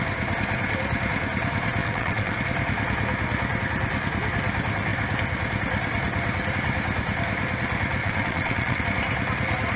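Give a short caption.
Stationary engine powering a water-well drilling rig, running steadily under load as the well is drilled.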